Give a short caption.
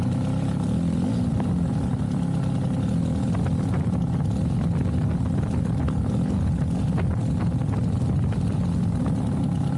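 The DA100 100cc twin-cylinder two-stroke petrol engine of a giant-scale RC Sopwith Pup running steadily at low speed, heard close up from the model's cockpit, its pitch wavering only slightly.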